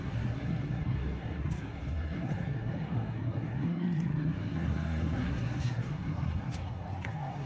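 A steady low rumble of background noise, with a few sharp clicks in the last couple of seconds.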